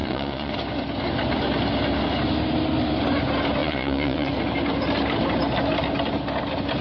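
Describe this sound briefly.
2013 Caterpillar 307D compact excavator's diesel engine running.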